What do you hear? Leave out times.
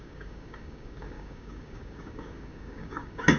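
Airsoft rifle fired shot by shot.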